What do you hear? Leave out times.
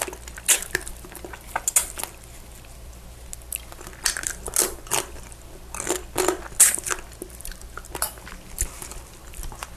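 Close-up eating of raw marinated crab (gejang): biting, crunching and chewing on the crab shell, with scattered crackles and a few sharp cracks.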